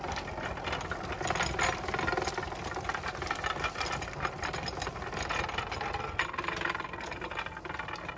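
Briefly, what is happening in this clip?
Tractor-driven sugarcane crusher running: the engine's steady beat under the rattling and clicking of the geared iron rollers as cane stalks are fed through and crushed for juice. The crusher's bearings are freshly greased and it is running well.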